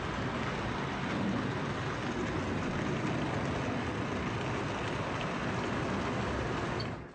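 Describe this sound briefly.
Prewar American Flyer O gauge tinplate electric trains running on metal three-rail track: a steady rumble of wheels and electric motors as the trains pass.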